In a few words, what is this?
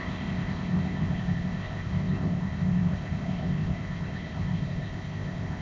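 machine hum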